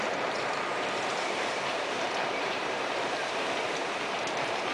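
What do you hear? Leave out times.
Budd R32 subway train running at speed through a tunnel: a steady, loud rumble of steel wheels on rail, with faint clicks over the rail joints.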